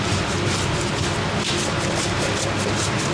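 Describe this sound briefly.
Fingertips rubbing and scratching through wet hair on the scalp during a head massage: a quiet, irregular run of short scratchy rubs.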